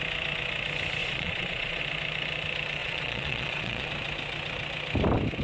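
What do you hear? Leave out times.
VW Amarok pickup's engine idling steadily.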